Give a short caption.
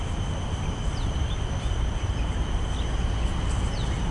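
Insects droning steadily with a constant high-pitched tone, over a low rumble, with a few faint short chirps.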